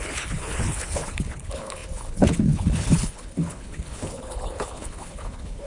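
Water lapping around a small wooden canoe with a low wind rumble, broken by a few soft knocks about a third and halfway through.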